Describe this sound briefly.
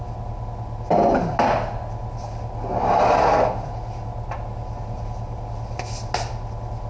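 Metal parts of a 68RFE transmission clanking and knocking on a steel bench as the case is turned around and the output drum is pulled out.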